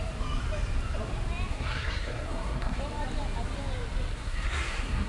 Children playing at Turó Parc in Barcelona